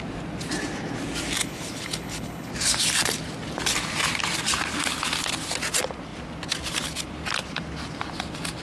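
Papers being handled close to a lectern microphone: irregular soft rustles and small clicks, with a busier patch of rustling in the middle.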